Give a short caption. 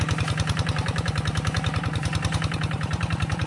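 The single-cylinder diesel engine of a two-wheeled hand tractor runs steadily under load as its iron cage wheels drag a plough through wet paddy soil. A few sharp knocks stand out over the engine's rapid, even firing.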